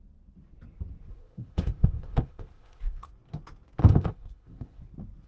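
Motorhome washroom door being handled: a few knocks and rattles about one and a half seconds in, then a louder single knock with a short ring about three and a half seconds in as the door shuts.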